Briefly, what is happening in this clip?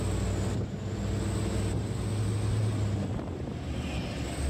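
Diesel truck engine running under way, heard from inside the cab, with steady road and wind noise.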